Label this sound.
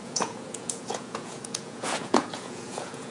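slime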